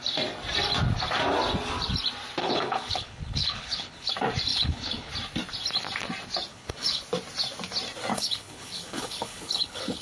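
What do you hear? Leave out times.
Small birds chirping repeatedly.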